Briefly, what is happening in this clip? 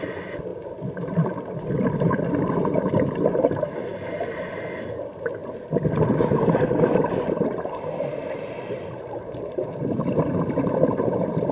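Scuba diver's regulator breathing heard underwater.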